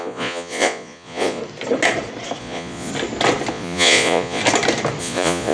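Bosch PTC 640 manual tile cutter: a series of sharp clacks and knocks from its carriage and breaking handle, about half a dozen spaced roughly a second apart, as it is worked on a thick ribbed porcelain tile that needs hard pressing to break.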